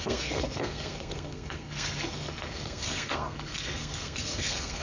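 Paper pages of a picture book being turned: a few sharp rustles and taps in the first second, then only faint rustling and room noise.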